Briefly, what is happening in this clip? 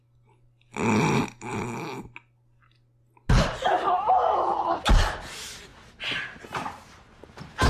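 Fight-scene soundtrack of a TV drama: a brawl between two women, with thuds and scuffling.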